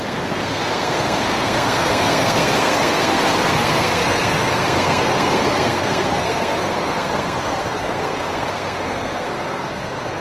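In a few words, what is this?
floodwater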